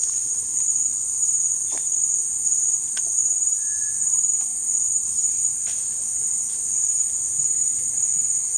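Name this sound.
insects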